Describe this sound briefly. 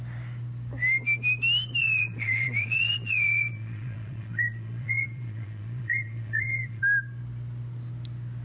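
A young boy whistling short wavering phrases, each a single high note that rises and falls, with pauses between them.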